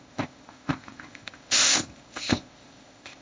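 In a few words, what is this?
impact wrench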